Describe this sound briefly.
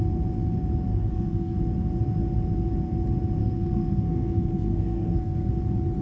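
Cabin noise of a Boeing 777-300ER climbing out just after takeoff, heard inside the cabin: its GE90 engines give a steady loud rumble with a steady whine held through it.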